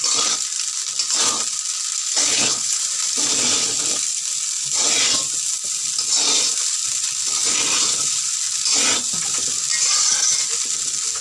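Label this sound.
stir-frying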